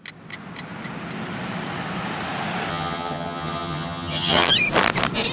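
Regular ticking, about four a second, fading out in the first second or so, giving way to a steady low background rumble that builds, with a louder whooshing rush about four and a half seconds in.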